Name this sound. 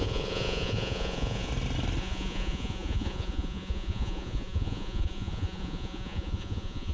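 motorcycle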